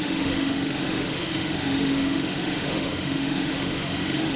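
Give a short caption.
Plastic scrap grinder running steadily: a loud, even hum from the machine with a constant noisy grinding as plastic scrap is fed through its cutters.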